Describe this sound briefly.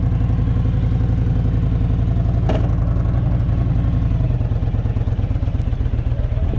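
Honda motorcycle engine running steadily under way.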